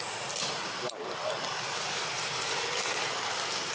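Outdoor forest ambience: a steady high hiss with a few sharp clicks, the loudest about a second in.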